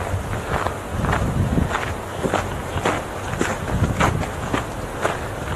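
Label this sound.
footsteps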